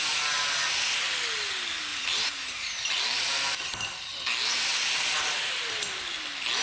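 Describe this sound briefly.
Handheld angle grinder grinding the edges of small drilled steel plates. Its pitch sags repeatedly as it is pressed into the work, with short breaks between passes.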